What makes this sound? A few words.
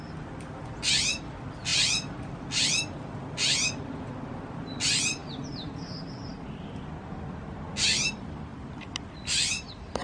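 mockingbird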